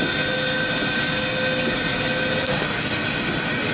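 Steady suction hiss of a surgical smoke evacuator nozzle held at the electrosurgery site. A faint steady tone runs alongside it and stops about three seconds in.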